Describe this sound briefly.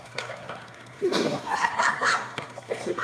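Several people laughing and talking.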